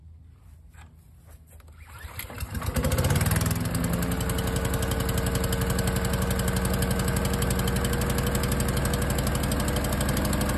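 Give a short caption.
The small four-stroke gas engine of a new mini wood chipper starting up for the first time: a few faint clicks from handling the controls.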